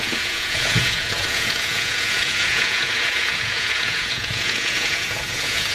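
Chicken meatballs and chopped vegetables sizzling in oil in a non-stick frying pan as they are sautéed and stirred with a silicone spatula. The sizzle is a steady hiss, with a few soft knocks and scrapes of the spatula against the pan.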